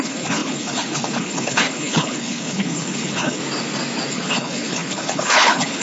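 Computer keyboard keys being typed: soft, irregular clicks spaced out over several seconds, with a louder short rustle about five and a half seconds in.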